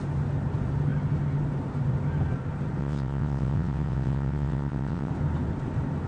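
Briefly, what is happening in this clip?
Steady low drone of a car's engine and tyres heard from inside the cabin while driving at freeway speed.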